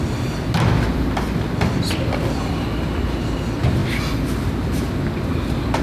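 Pulled noodle dough slapped down onto a stainless steel worktable with a thud about half a second in, followed by two lighter knocks and soft handling as the dough is pressed flat by hand.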